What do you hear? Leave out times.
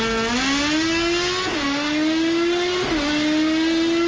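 Naturally aspirated Honda drag car making a full-throttle quarter-mile pass.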